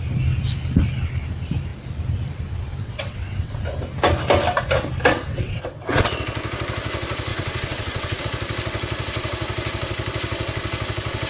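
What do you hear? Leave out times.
A few knocks and clatters.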